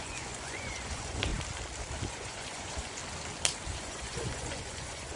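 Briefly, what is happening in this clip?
Outdoor ambience: wind buffeting the microphone in irregular low rumbles over a steady hiss.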